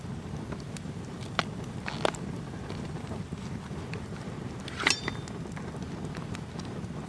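Campfire burning with a steady crackle and hiss, over which a leather knife sheath is handled: a few sharp clicks, the loudest about five seconds in with a brief metallic ring.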